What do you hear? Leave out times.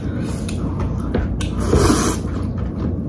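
A person slurping thin Korean wheat noodles.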